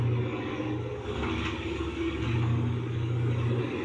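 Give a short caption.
Diesel engine of a large mining haul truck labouring as it tows another haul truck.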